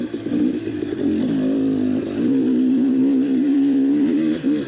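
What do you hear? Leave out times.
KTM XC-W dirt bike engine running under load on a trail, its pitch rising and falling as the throttle is worked on and off.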